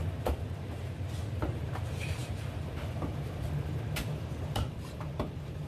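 Cleaver chopping roast goose on a thick wooden chopping block: irregular sharp knocks, about one or two a second, over a steady low rumble.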